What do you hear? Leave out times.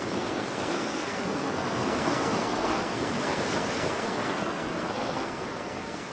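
Ocean surf.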